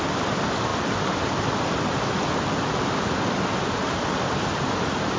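Steady rushing of a mountain stream flowing over rocks.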